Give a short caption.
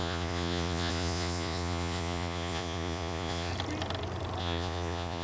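Midwest Heritage single-cylinder oscillating steam engine of a model steamboat running steadily under way, a rapid even chuffing with a low steady hum.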